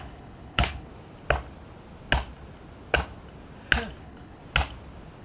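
A lump of wood used as a baton knocking on the spine of a large knife wedged in a log, driving the blade down to split the wood: eight sharp, evenly spaced knocks, about one every 0.8 s.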